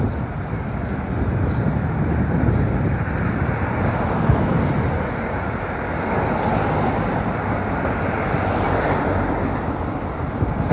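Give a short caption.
Wind buffeting a phone's microphone, a steady rushing rumble, over the background noise of a city street.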